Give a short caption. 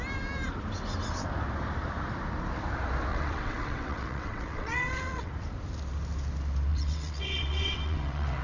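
A hungry long-haired tabby cat meowing.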